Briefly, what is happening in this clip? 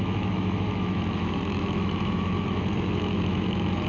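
Massey Ferguson 260 and Ghazi 640 tractors' diesel engines running steadily under load while working a tractor-driven silage chopper and trailer.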